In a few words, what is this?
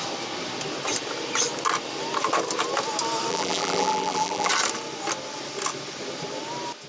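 wires handling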